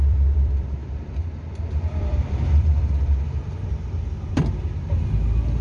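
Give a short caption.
Hillman Super Minx's four-cylinder engine running at road speed, heard from inside the cabin with the windows down: a steady low rumble mixed with tyre and wind noise, rising and easing a little as the car drives on.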